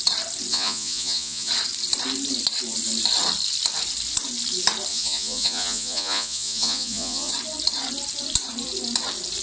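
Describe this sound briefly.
Sliced onions frying in a hot wok, a steady sizzle, with a metal spoon stirring and tapping against the pan in frequent short clicks.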